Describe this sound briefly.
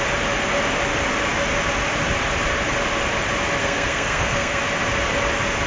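Background noise of an underground metro station: an even, steady rumble with a faint steady hum.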